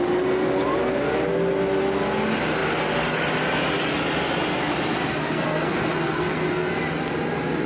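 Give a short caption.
Caterpillar articulated dump truck's diesel engine running as the loaded truck drives past.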